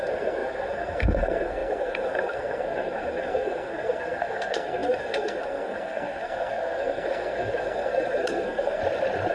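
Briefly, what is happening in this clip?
Pool water heard underwater from the camera's position: a steady rushing, gurgling water noise stirred up by swimmers, with scattered sharp clicks and a few low thumps.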